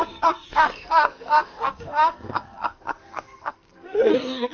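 Men laughing hard in a rapid, cackling run of short high-pitched ha-ha bursts, about three a second, with a louder, breathier laugh about three and a half seconds in.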